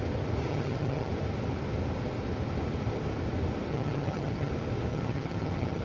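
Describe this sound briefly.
Steady low rumble of engine and road noise inside a car's cabin, even and unbroken throughout.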